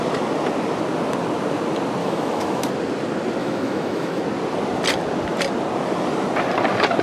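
Steady outdoor rushing noise throughout, with a few sharp clicks and knocks from about halfway in as the wooden frame and slats of a roll-top camping table are handled and set in place.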